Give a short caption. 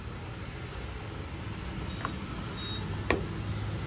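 Steady low engine rumble from vehicles.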